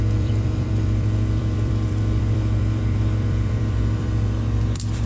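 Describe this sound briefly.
2011 Goodman 2.5-ton package heat pump running in cooling mode, with a loud, steady hum over the compressor and condenser fan. The owner suspects the contactor or the blower is causing the hum.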